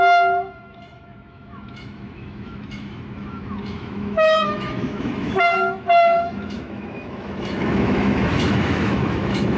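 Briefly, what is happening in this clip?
TCDD DE 24000-class diesel locomotive horn.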